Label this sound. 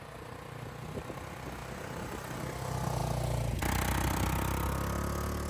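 UTV engine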